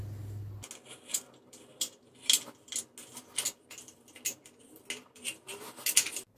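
Hand-squeezed caulking gun clicking over and over as its trigger is worked to push silicone out of the tube along a tile joint, about two sharp clicks a second at an uneven pace. A low steady hum stops about a second in.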